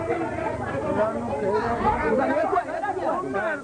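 Several people talking over one another, untranscribed speech with no other sound standing out.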